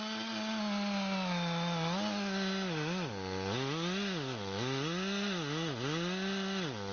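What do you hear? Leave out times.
Two-stroke chainsaw cutting into a large tree trunk at high revs, its pitch repeatedly dipping and recovering as the chain loads up in the wood.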